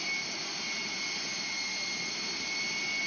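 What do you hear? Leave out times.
Jet engine of a jet-powered drag-racing semi truck running steadily: a loud, constant roar with a high-pitched whine that holds its pitch.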